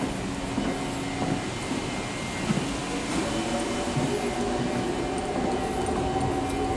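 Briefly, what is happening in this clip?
Steady machinery hum over continuous room noise, with several held tones and no sudden events.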